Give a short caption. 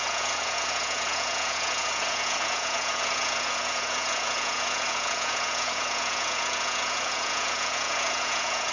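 A steady, unchanging mechanical drone with a few constant whining tones: a motor running at one even speed, with no rise or fall.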